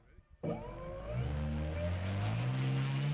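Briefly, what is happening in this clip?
Electric motor and propeller of a quarter-scale Hangar 9 J3 Cub RC plane being gradually throttled up.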